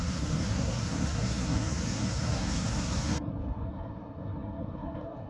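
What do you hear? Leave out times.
Steady roar of Victoria Falls: falling water and spray, heaviest in the low rumble.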